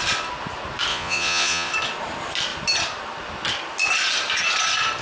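Ice cubes dropped with metal tongs into a metal cocktail shaker tin, a series of sharp clinks that ring briefly, with a quicker run of clinks about four seconds in.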